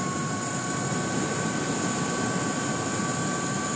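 E-Ride Pro SS electric moto at full throttle, accelerating past 50 mph: a steady electric motor whine creeping slightly up in pitch as speed builds, over rushing wind and tyre noise.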